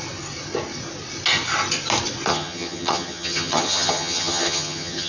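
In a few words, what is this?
spatula stirring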